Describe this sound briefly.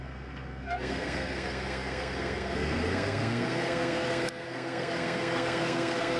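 Combine harvester running close up at its grain-tank unloading drive.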